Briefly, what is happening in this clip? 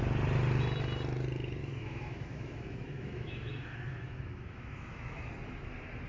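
Street traffic of motorbikes and scooters running past, with a steady engine hum.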